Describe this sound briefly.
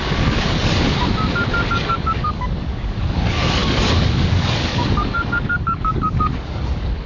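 Wind rushing over the microphone in flight, with a paragliding variometer beeping.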